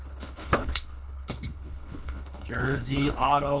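Several short sharp clicks and taps in the first two seconds, then a man's voice speaking from about three seconds in.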